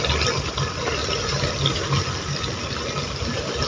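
Thick onion-pepper masala gravy simmering faintly in a wok, a soft bubbling over a steady low hum.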